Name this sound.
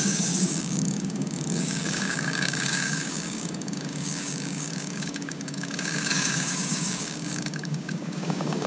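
fishing reel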